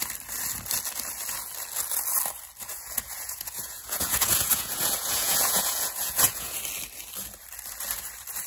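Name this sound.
foil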